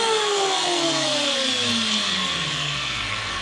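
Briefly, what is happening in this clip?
A few handling knocks and clicks.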